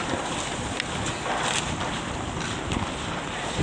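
Wind buffeting the camera microphone as a steady low rumble, over the general noise of a busy train platform. A single sharp click or clink sounds a little over half a second in.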